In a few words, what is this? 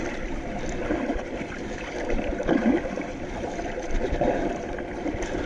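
water splashing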